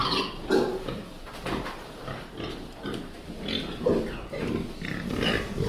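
A pen of large white fattening pigs, nearly 200 kg each, grunting repeatedly at close range. They are stirred up by a person moving among them.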